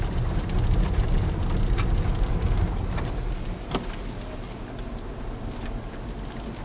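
Car driving, heard from inside the cabin: a steady low rumble of road and engine noise that eases off somewhat about halfway through, with a few faint ticks.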